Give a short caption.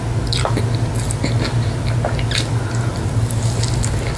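A person biting and chewing a soft cajun catfish sandwich on cauliflower flatbread, with many small irregular wet mouth clicks. A steady low hum runs underneath.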